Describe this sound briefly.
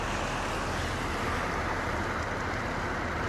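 Steady rushing of a shallow river running over rocks, an even hiss with a faint low rumble under it.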